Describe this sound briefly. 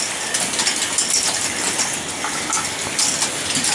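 A K'nex ball machine running: plastic balls clicking, clacking and rattling along plastic tracks and through lifts in many irregular clicks.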